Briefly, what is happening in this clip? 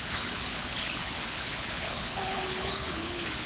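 Decorative indoor waterfall, water falling down artificial rock into a pool in a steady rush.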